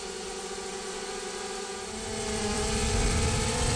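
Multirotor drone's electric motors and propellers whirring, heard from the camera on board; the whine gets louder and rises slightly in pitch about two seconds in, with a low rumble joining it.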